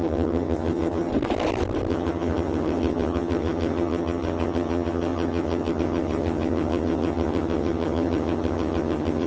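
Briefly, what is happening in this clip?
Sailboat's engine running steadily close to the microphone, with a fast, even beat.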